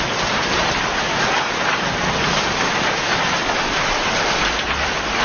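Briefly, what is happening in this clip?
Heavy rain falling steadily, pattering on a wet asphalt road and the roadside foliage, with faint low rumbles now and then.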